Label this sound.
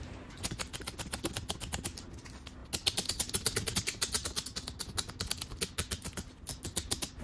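rubbing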